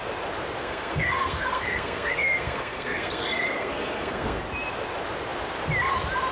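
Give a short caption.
Birds chirping outdoors: short, soft chirps and whistles over a faint hiss.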